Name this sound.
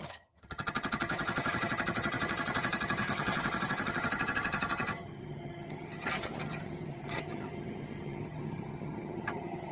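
hydraulic breaker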